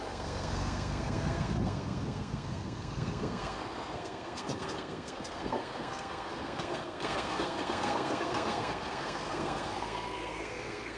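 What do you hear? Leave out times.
Fiat 8066 tractor's diesel engine running under load as it works a front loader, its pitch rising and falling as the bucket is lifted and tipped. A few sharp knocks come through.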